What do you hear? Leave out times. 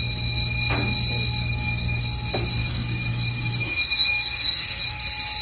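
Fire alarm bell ringing continuously with a steady high tone, set off by a smoke detector being tested.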